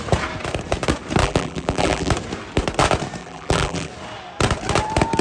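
Firecrackers going off in a rapid, uneven run of loud bangs, several overlapping, with the densest cluster near the end.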